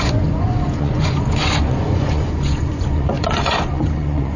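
Canoe paddles dipping and splashing in lake water as an open canoe pulls away from the shore, with a louder cluster of splashes a little after two and a half seconds in. A steady low wind rumble on the microphone runs underneath.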